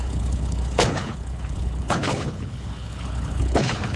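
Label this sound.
autocannon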